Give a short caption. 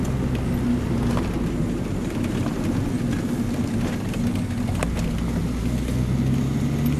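Turbocharged Honda B18C inline-four, fitted with a Turbonetics T3/T4 turbo at 7 psi, heard from inside the car's cabin. It drones steadily.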